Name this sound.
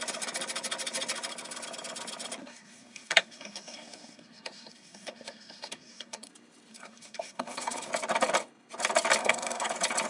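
hand plane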